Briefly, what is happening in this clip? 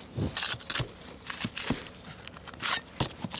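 Hand tools working asphalt roof shingles: a knife cutting the shingles and a flat pry bar prying them up to pull the roofing nails. The sound is a string of sharp, irregular scrapes and clicks.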